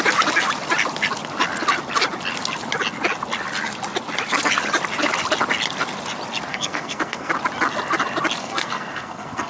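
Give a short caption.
A flock of mallards quacking, with many overlapping calls.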